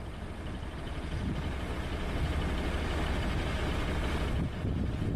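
Case IH 8010 combine harvester running steadily under load while harvesting barley. Wind gusts on the microphone about four and a half seconds in.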